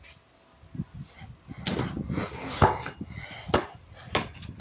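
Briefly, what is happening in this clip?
Several sharp knocks and thumps at irregular intervals.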